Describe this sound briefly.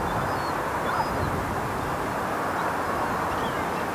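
Steady shoreline background hiss.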